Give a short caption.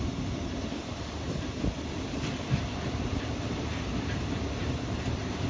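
Thai passenger train heard from an open carriage window.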